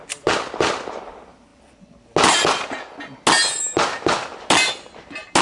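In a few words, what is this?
pistol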